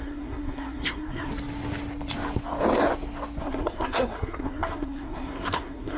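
Close-miked eating sounds: wet chewing and mouth clicks, with a loud slurp of noodles about three seconds in. A steady low hum runs underneath.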